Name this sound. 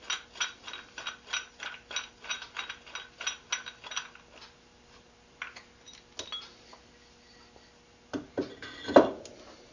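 saw handle hardware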